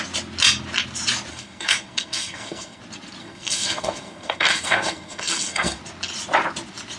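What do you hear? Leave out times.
Close handling sounds at a table: paper rustling and crinkling, mixed with the clicks and squishes of a plastic squeeze bottle being squeezed.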